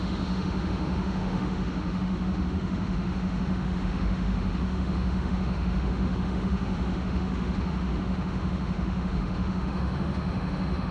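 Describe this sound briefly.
Road traffic: cars and other vehicles passing on a busy city road.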